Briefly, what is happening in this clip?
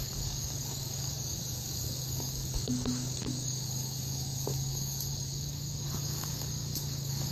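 Steady high-pitched chorus of insects in summer grass and brush.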